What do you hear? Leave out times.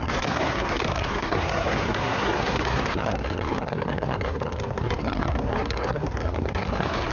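Strong wind buffeting the microphone with a steady low rumble, over the hiss of Baltic Sea surf breaking on the beach.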